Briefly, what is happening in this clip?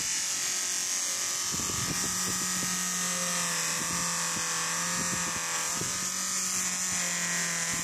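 Bench polishing machine running steadily, its motor humming with a constant high hiss while a stainless steel watch is pressed against the spinning buffing wheel.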